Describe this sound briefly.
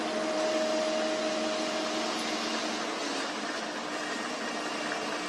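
Heavy diesel engines of an Ashok Leyland tipper truck and a Vögele asphalt paver running steadily while the truck's hydraulic hoist raises its bed to tip the load.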